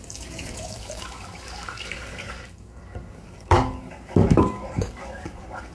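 Red wine being poured into a skillet of pan drippings and splashing for about three seconds. Two sharp knocks follow about three and a half seconds in, then quieter liquid sounds.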